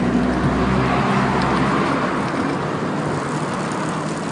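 A car driving past on the street: tyre and engine noise swells to a peak about two seconds in, then slowly eases off.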